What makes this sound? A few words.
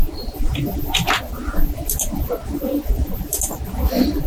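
computer mouse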